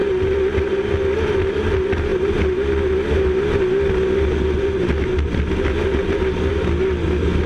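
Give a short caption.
Grand Prix hydroplane's racing engine running hard at speed, heard from inside the cockpit: a loud, steady drone that wobbles slightly in pitch, over a constant rush of wind and water.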